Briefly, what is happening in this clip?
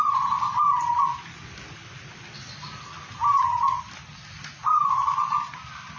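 Caged zebra dove (perkutut) cooing.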